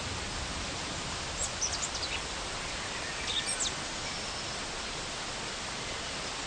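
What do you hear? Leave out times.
A shallow rocky stream running over stones with a steady rush of water. Small songbirds chirp in short bursts over it several times.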